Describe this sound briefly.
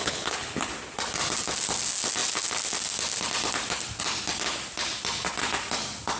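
Multi-shot consumer firework cake firing.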